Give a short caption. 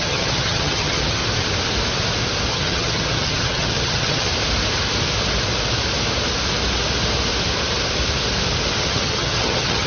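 A steady, even rushing noise with no speech, unchanging in level throughout.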